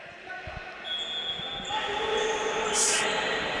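Echoing sound of a futsal game in play in a gymnasium: players' voices calling out on court and the ball being kicked. The sound grows louder toward the middle.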